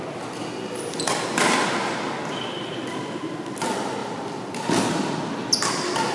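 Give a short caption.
Badminton rackets striking a shuttlecock in a rally.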